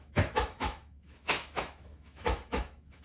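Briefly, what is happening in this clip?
Suitcases and bags being handled.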